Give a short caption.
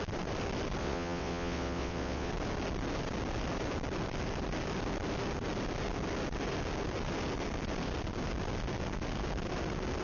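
Steady rush of wind over a motorcycle-mounted camera at road speed, with the motorcycle engine's hum faint underneath, its pitch slowly rising and falling.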